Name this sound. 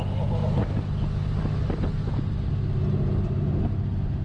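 truck engine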